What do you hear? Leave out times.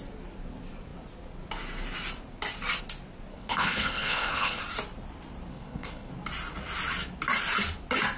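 Metal spoon scraping sour cream out of a tub into a pot, in a run of short scrapes and rubs.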